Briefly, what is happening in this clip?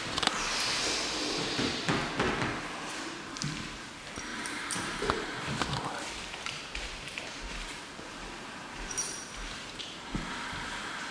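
Footsteps, rustling and scattered knocks of several people moving about on a wooden floor.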